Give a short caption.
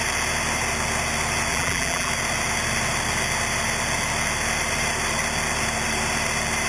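Cessna 172's piston engine and propeller in steady cruise, a constant drone mixed with rushing air over the strut-mounted camera.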